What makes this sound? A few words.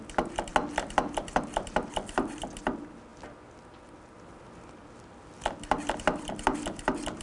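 brake bleeding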